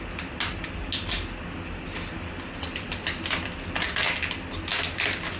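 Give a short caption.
Baseball card pack's wrapper being torn open and crinkled by hand: irregular crackles.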